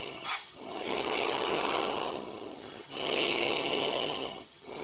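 A woman's slow, deep breathing close to the microphone: a run of long, airy breaths in and out, each a second or so long, with short pauses between them.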